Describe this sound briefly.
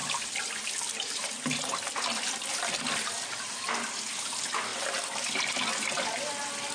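Tap water running into a plastic basin while hands swish and rub bean sprouts in the water, with splashing and sloshing.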